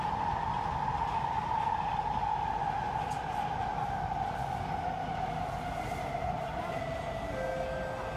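SMRT C151A metro train's traction motors whining inside the carriage over a steady rumble of the wheels, the whine falling slowly in pitch as the train slows on its approach to a station. Two short, fainter steady tones come in near the end.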